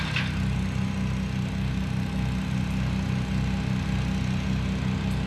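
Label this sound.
chainsaw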